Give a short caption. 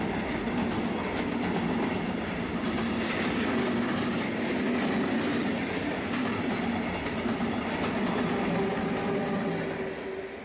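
Freight train of container flat wagons rolling past close by: a loud, steady rumble and rattle of steel wheels on rail, with a rapid run of wheel clicks.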